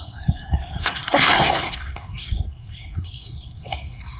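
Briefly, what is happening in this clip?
Liquid splashing and sloshing as a person bathes, in several irregular splashes.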